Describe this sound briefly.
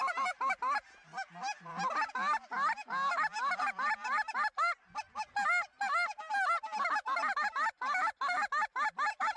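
A flock of geese honking, many short calls overlapping in a dense, continuous chorus.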